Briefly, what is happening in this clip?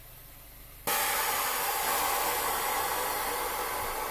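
Air suspension on an 8th-gen Honda Civic Si airing out.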